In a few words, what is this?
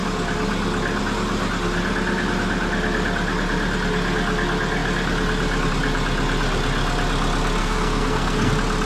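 car engine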